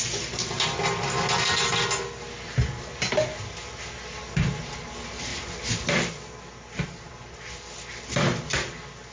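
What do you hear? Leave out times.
Kitchen knife work.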